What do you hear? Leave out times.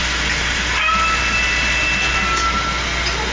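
Two faint high calls from a small animal.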